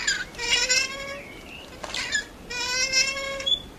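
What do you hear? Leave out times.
Hand saw cutting through a woody trunk.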